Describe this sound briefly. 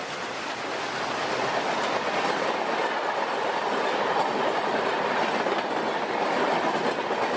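Diesel-hauled express train approaching with a low engine rumble.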